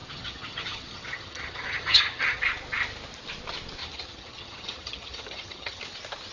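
Brown-cheeked fulvetters bathing in a shallow pool, splashing with their wings: a quick run of wet flutters about one and a half to two and a half seconds in, then scattered light splashes and drips.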